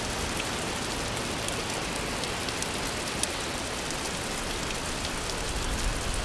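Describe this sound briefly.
Gentle rain falling: a steady hiss with scattered sharper drop ticks.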